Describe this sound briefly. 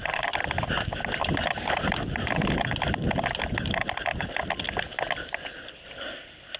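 Running footfalls on grass with loose gear and an airsoft rifle rattling.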